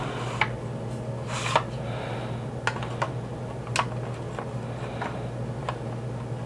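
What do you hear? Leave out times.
Light, irregular clicks and taps of hard plastic toy parts being handled: the 1983 G.I. Joe Skystriker's toothed wing being fitted against the fuselage. A steady low hum runs underneath.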